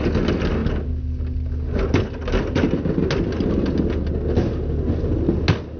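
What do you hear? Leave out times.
Garbage truck's engine and hydraulics running steadily while wheeled recycling and organics carts are tipped into its hopper by the lifters: repeated bangs of carts against the tipper arms and clattering, cracking refuse dropping in.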